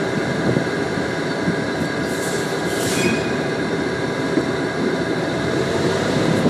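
Locomotive moving along the track, heard from aboard: a steady rumble of wheels on rail and running gear, with a brief hiss about two and a half seconds in.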